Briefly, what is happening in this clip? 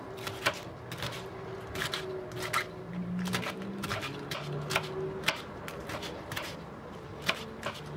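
Chef's knife slicing long green peppers into thin rings on a wooden cutting board.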